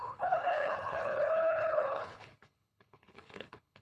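A rooster crowing once, one long call of about two seconds, followed by soft rustling and clicks of hands working soil in plastic polybags.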